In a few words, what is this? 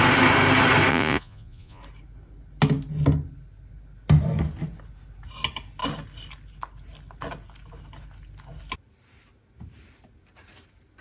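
blender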